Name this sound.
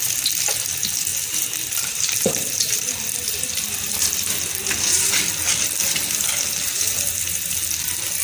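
frying food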